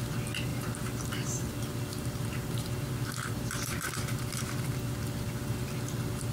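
A kitten crunching dry kibble: a scatter of small faint crunches, busiest about halfway through, over a low steady hum.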